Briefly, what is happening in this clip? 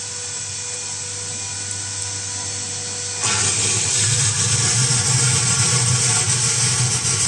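RX-200 vacuum emulsifier homogenizer mixer running: a steady machine hum and whine under a loud hiss.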